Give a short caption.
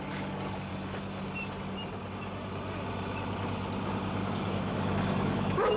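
A low steady drone slowly growing louder.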